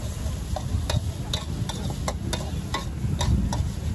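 Metal spatula clanking and scraping against a wok as rice is stir-fried, about two to three sharp clanks a second, over a steady low rumble.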